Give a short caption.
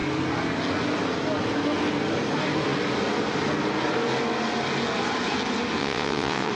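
Dirt modified race cars racing on a dirt oval, their V8 engines running together in a loud, continuous drone whose pitch rises and falls as the cars accelerate and pass.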